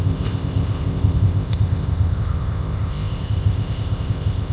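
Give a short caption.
Crickets trilling steadily at a high pitch, with shorter chirps repeating just below, over a low steady rumble.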